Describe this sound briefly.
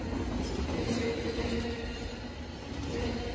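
Amtrak Auto Train's bi-level autorack cars rolling past: a steady rumble of steel wheels on rail with a low hum that comes and goes and a few sharp clacks.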